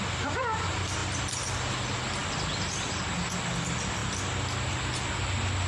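A dog gives two short, high whines: a wavering one about half a second in and a brief rising one near the end, over a steady low hum.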